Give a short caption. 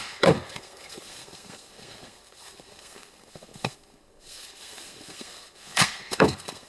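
Axe splitting firewood logs on a wooden chopping stump.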